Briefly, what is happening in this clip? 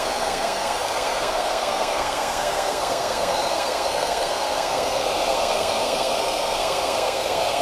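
Shaper Origin handheld CNC router running steadily while it routes wood, an even rushing noise.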